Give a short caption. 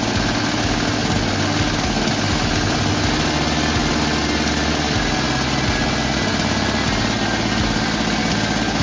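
Single-cylinder air-cooled diesel engine of a walk-behind tractor idling steadily.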